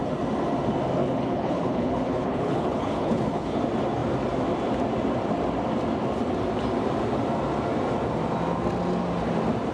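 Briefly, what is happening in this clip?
Car engine and tyre road noise heard from inside a moving car, the engine note rising and falling slightly. It is sped up to two to two-and-a-half times normal speed, so it is raised in pitch.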